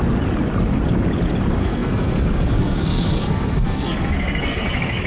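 Steady rush of falling rain and water, heavy in the low end, with birds calling over it. A buzzy trill comes about two and a half seconds in, and a lower, rapidly pulsed trill near the end.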